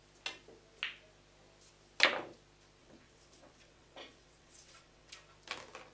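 Pool balls clacking: a cue striking the cue ball and balls knocking together, heard as a handful of separate sharp knocks. The loudest comes about two seconds in and rings briefly.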